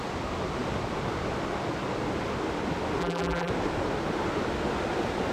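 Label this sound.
stream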